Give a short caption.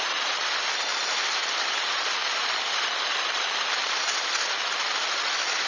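RC model plane in flight, heard from its onboard camera: a loud rush of air and motor noise.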